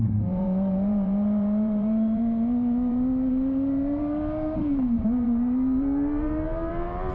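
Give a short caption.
Kawasaki Ninja ZX-25R's 250 cc inline-four engine on the move.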